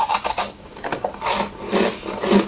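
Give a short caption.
Close-miked biting and chewing of powder-coated ice chunks.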